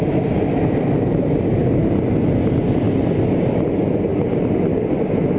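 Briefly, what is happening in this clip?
Hot-air balloon's propane burner firing a long, steady blast that heats the envelope during hot inflation.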